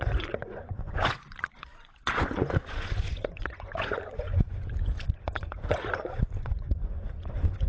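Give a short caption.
Underwater bubbling and gurgling from a swimmer breathing out bubbles beside the microphone, heard underwater and muffled.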